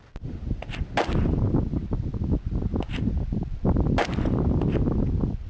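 Rifle gunshots on an outdoor range: two loud reports about three seconds apart, with several fainter shots between them.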